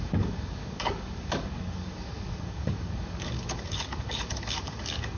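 Ratchet wrench with a 7 mm Allen-key bit undoing a brake caliper bolt. A few sharp metallic knocks come in the first three seconds, the loudest about a third of a second in. From about three and a half seconds there is a run of quick ratchet clicks.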